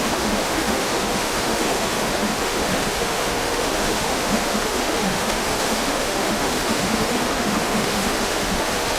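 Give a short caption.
Small mountain waterfall falling steadily, with the stream trickling below it: an even, unbroken rush of water.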